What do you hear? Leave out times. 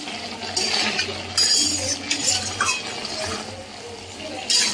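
Metal spatula stirring vegetables in a steel wok, with about five short scrapes and clinks of the spatula against the pan.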